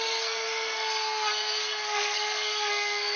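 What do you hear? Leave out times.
INGCO mini die grinder (rotary tool) cutting through a 5 mm iron nail with a small cut-off disc: a steady high motor whine over the hiss of the disc grinding into the metal. The pitch sags and recovers several times as the cut loads the motor.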